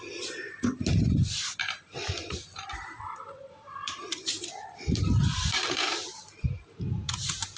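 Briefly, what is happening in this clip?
Knife blade scraping the ridged skin off a bitter gourd (karela): a run of short rasping scrapes and clicks.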